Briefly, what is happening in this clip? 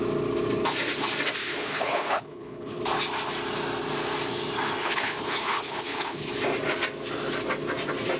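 Handheld air-fed spot sand blaster spraying abrasive onto a steel truck frame.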